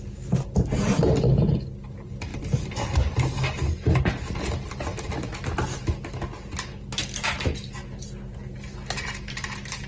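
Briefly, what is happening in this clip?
Insulated antenna wire being wound by hand onto a plastic pipe: irregular clicks, rubs and knocks of the wire and pipe being handled on a wooden worktop.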